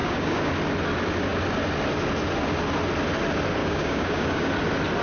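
Star Ferry's engine running steadily below deck: a low drone under a rushing wash of noise.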